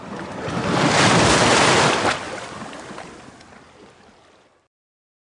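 Surf from a wave washing onto a beach: a rush of noise that swells to a peak about one and a half seconds in, then fades away over the next few seconds.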